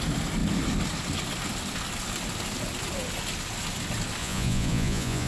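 Heavy rain falling in a steady downpour, with water gushing from a roof drain pipe. A low rumble runs underneath and swells about four and a half seconds in.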